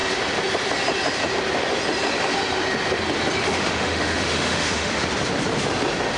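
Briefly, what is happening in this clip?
Freight train cars rolling past close by, tank cars giving way to covered hoppers, their wheels clacking steadily over the rails. The noise is loud and even throughout.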